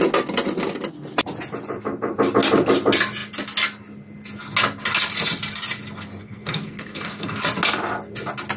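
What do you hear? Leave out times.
Hands fitting parts into a PC tower case.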